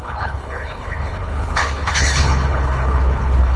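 Audio of a comedy video clip played through a tablet speaker: faint voices, then a sharp clatter about one and a half seconds in, over a steady low hum.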